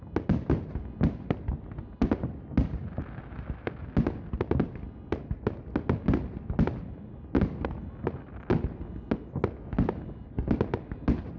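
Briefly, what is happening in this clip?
Fireworks display.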